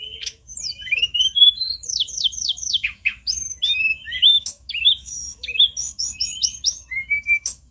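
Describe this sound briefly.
Male hill blue flycatcher (tledekan gunung) singing loudly and without let-up: a long, varied run of high whistled notes, slurred glides and rapid trills.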